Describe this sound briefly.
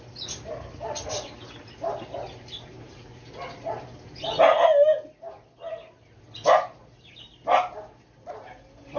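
A dog barking and yipping over and over, short calls close together, with a few sharper, louder cracks among them as a durian's spiky husk is pried apart by hand.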